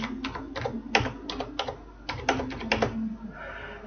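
Computer keyboard keys being typed in a quick, uneven run of about a dozen keystrokes, entering a date into a form field, with a short pause about two seconds in.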